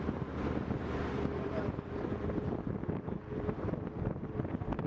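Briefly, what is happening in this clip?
LiAZ-677M bus under way, heard from inside the cabin: its V8 petrol engine running with road noise, wind noise and many small knocks, and a steady whine throughout.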